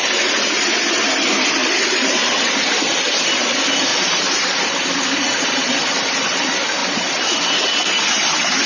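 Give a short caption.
Shallow stony forest stream trickling and burbling over rocks.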